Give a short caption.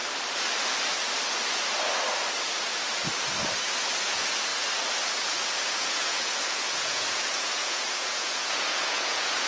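Steady, loud hiss of heavy thunderstorm rain falling.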